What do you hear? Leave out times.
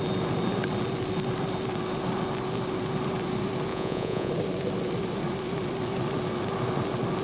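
Steady rumbling drone of a rocket missile in flight, with a faint wavering hum running through it, heard on an old film soundtrack.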